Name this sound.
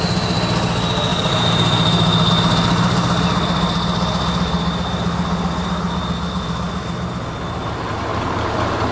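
truck engine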